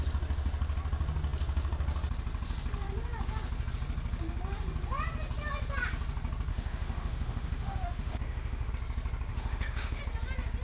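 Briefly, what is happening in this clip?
Outdoor ambience.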